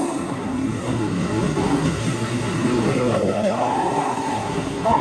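JR West 223 series electric train running past, with steady rolling wheel noise on the rails and a brief high squeal at the start. From about two and a half seconds in, a whine rises in steps.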